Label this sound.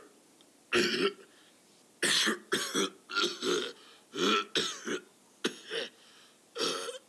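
cough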